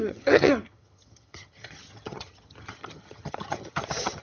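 A short burst of a child's voice with a falling pitch in the first second. Then a comic book's paper page is flipped rapidly back and forth, giving light irregular flaps and taps.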